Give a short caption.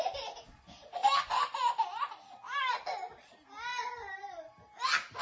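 A baby laughing in a string of high-pitched bursts, with short breaks between them.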